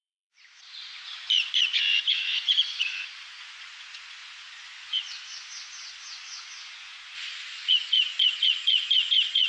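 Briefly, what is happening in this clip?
Asian green bee-eater calling: bursts of rapid, trilled high notes repeated in quick series, with short pauses between the series.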